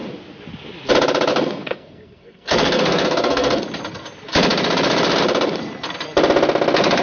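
Belt-fed machine guns firing five bursts of one to two seconds each, the reports dying away in the short gaps between bursts.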